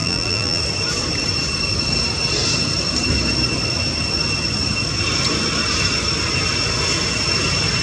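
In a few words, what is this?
engine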